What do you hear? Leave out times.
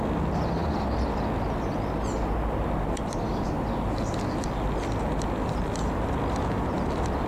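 Steady low drone of a distant Piper PA-28-180 Cherokee's four-cylinder piston engine as the plane flies past overhead, with small birds chirping several times.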